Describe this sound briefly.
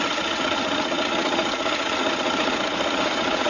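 Small metal lathe running steadily, with a constant high whine over the drive's whir, while a round-edged tool bit is fed slowly into the workpiece.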